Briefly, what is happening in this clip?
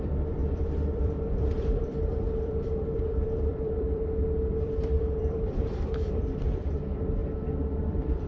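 New Flyer C40LFR compressed-natural-gas transit bus running, heard from inside the passenger cabin: a steady low engine rumble with a steady mid-pitched whine over it and a few faint rattles.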